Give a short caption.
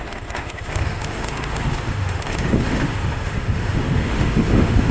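Honda motorcycle riding slowly over a rough dirt road: a steady low engine rumble under wind buffeting the microphone.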